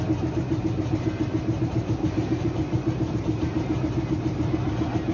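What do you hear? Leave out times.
Vintage tractor engine idling steadily, with a fast, even pulse.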